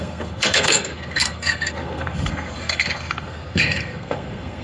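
Cookware and utensils clinking and clattering as they are handled and set down, a quick cluster of knocks about a second in, then a few single clinks spread through the rest.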